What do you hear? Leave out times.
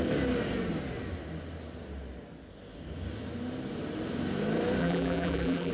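2014 Mercedes-Benz S63 AMG's twin-turbo V8 being revved in park with its exhaust in sport mode, heard from inside the cabin, with a deep growl. About ten quick throttle blips, each rising sharply and falling back to idle.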